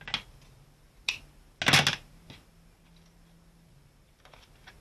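Paper and twine being handled on a cutting mat: a few short rustles and taps, the loudest about two seconds in, as a sheet of scrapbook paper is folded over and pressed flat.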